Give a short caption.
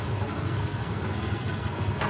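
Metal tongs knocking and clinking against a cooking pot as crabs are handled in the boiling water.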